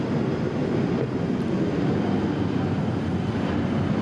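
Steady low rumbling noise, with a single sharp click about a second in.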